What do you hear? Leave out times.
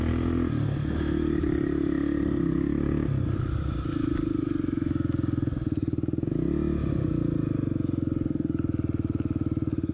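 Honda XR250 Tornado's single-cylinder four-stroke engine running on a dirt-trail ride, its revs rising and falling steadily with the throttle.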